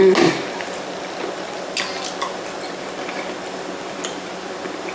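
Close-miked eating sounds: a short voiced 'mm' at the start, then a few faint, scattered mouth clicks while chewing.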